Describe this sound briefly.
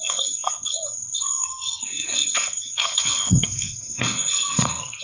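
Birds chirping in short calls throughout.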